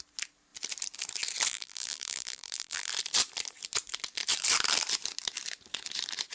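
Foil Pokémon booster pack wrapper torn open and crinkled by hand: a dense run of sharp, crackling rustle that starts about a second in and stops just before the end.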